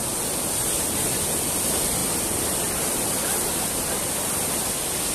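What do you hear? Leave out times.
Ocean surf breaking among rocks and washing up a sandy beach.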